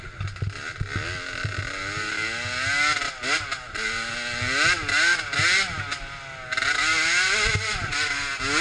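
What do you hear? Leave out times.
Engine of a 65cc youth dirt bike, heard from a camera mounted on the bike, repeatedly revving up and dropping back as it is ridden hard over rough trail.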